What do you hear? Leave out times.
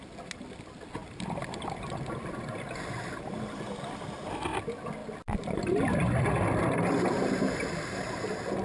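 Underwater scuba breathing.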